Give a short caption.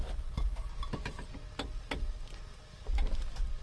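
A knife blade being worked into and around the lid of a tin can, a long run of metal clicks and scrapes.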